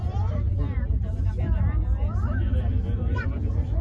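Passengers chatting inside a crowded aerial cable car cabin over the cabin's steady low running rumble as it travels down the cable.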